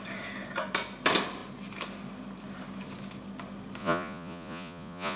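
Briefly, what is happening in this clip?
Plastic cling film crinkling as it is wrapped around a ball of dough, with sharp clicks and knocks of hard objects against a granite countertop.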